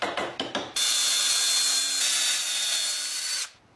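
A steel pin in an iron lock case tapped with a wooden mallet: about five quick sharp knocks. Then a power tool runs loudly for nearly three seconds, a high whine over a hiss, and cuts off suddenly.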